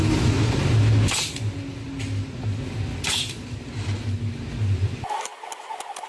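Pneumatic brad nailer firing brad nails into a wooden frame: two sharp shots about two seconds apart. A steady low hum underneath cuts off about five seconds in.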